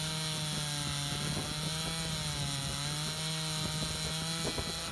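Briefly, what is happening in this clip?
Stihl MS 391 two-stroke chainsaw with a 30-inch bar and full-chisel skip-tooth chain, running at full throttle while cutting through a large eucalyptus log. The engine note dips and recovers again and again as the long bar loads it, showing a saw with little power to spare.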